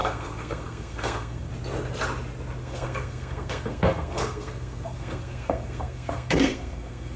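Kitchen handling sounds: a wall cupboard being rummaged, with jars and containers knocking and clinking against the shelf and counter. Two sharper knocks stand out, about four and six and a half seconds in, over a steady low hum.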